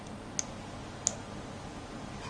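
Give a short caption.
Three sharp, separate computer mouse clicks over a faint steady hiss.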